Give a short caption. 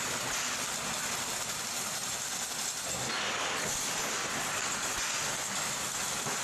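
Chain-link wire mesh weaving machine running: a steady mechanical clatter with repeated metallic clanks as the wire is formed and woven into diamond mesh.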